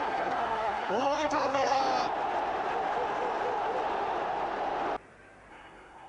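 Football stadium crowd cheering a goal: a loud, steady mass of voices with a few shouts rising above it. It cuts off suddenly about five seconds in, leaving a much quieter crowd murmur.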